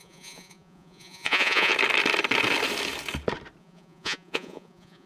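A handful of metal paper clips poured onto a pile, clattering densely for about two seconds, then two single clinks.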